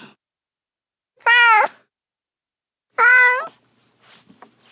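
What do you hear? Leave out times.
A cat meowing over and over.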